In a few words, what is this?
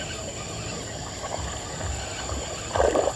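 insects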